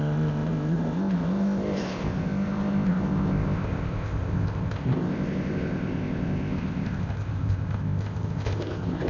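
Twin-turbo BMW N54 inline-six engine pulling hard under full acceleration, heard from inside the car's cabin. Its note climbs steadily, jumps and falls back about five seconds in, and starts climbing again near the end.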